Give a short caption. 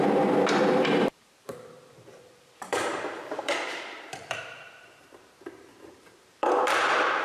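A Makita sliding mitre saw runs and cuts a wooden block.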